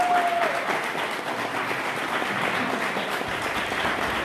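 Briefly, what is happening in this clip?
A group of people applauding steadily.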